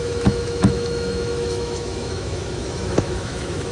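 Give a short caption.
Hand tools working on metal bolts in a car's engine bay: scattered clicks and knocks.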